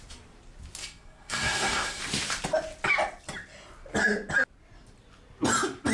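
A bucket of water is dumped over a seated man, a splash of about a second starting about one and a half seconds in, followed by him coughing and spluttering in short bursts several times.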